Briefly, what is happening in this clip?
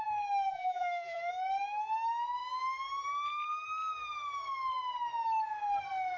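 Emergency-vehicle siren in a slow wail.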